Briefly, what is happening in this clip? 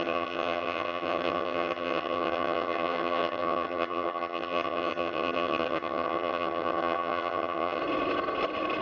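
Steady rush of wind and road noise from a drift trike rolling on asphalt, continuous and even in level.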